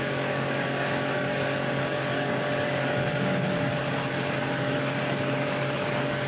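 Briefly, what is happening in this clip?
Biosafe Powermax Army Style electric high-pressure cleaner running steadily on a pressure test, its motor and pump humming under the hiss of the water jet spraying onto paving and into a plastic bucket.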